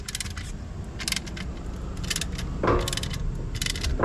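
Ratchet wrench clicking in short bursts, about once a second, as it tightens an X-chock wheel stabiliser between a trailer's tandem tires, with metal clinks and one louder knock near three seconds in.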